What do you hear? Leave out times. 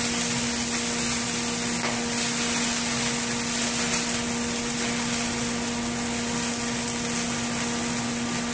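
Pork belly cubes sizzling in a hot wok of caramelized sugar as they are tipped in and stirred with a ladle, a steady hiss with a few faint ladle clicks. Under it runs a constant low machinery hum.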